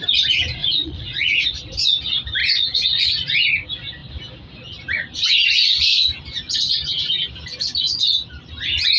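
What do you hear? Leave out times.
A flock of caged cockatiels chirping and chattering, many short calls overlapping, in bursts with brief lulls.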